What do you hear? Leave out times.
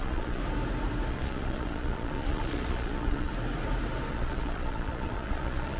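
Steady rush of churning seawater along a ship's hull under way, with wind noise and a faint steady hum underneath.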